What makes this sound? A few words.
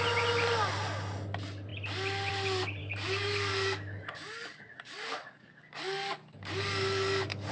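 toy excavator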